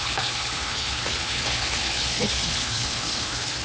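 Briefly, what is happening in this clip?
Small-cut fajita meat with onions, cilantro and scallions frying in a pan on medium-high heat, a steady sizzle.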